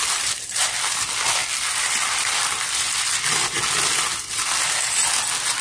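Tissue paper crinkling and rustling as hands unfold and smooth it, going on with a couple of brief lulls.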